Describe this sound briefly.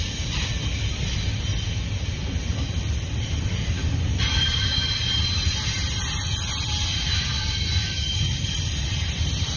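Double-stack intermodal freight cars rolling past.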